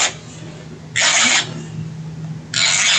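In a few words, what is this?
tape runner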